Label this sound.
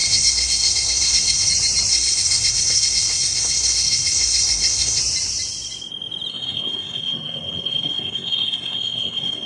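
cicada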